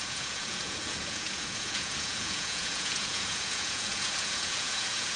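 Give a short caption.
Steady rain falling.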